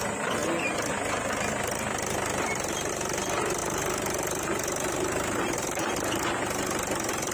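Mahindra tractor's diesel engine running steadily under load as it pulls a loaded trolley, with a few sharp knocks over it.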